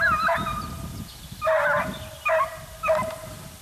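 Hunting hounds baying on a hare's scent trail, about five drawn-out bays over the few seconds, with a steady ringing pitch.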